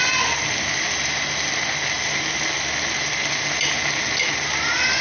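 Grated carrots cooking down in milk for gajar ka halwa in a large pot, with a steady sizzle as the milk reduces. A ladle knocks lightly against the pot twice near the end.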